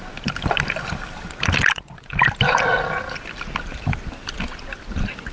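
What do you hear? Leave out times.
Water sloshing, gurgling and splashing right against a waterproof camera held at the surface by a swimmer, the camera dipping under and back out, with irregular sharp splashes.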